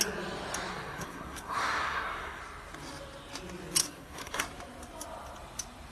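Scattered light clicks and taps of a hex key against the screws and aluminium frame of a flatbed machine while the screws are loosened, with a short rustle about one and a half seconds in.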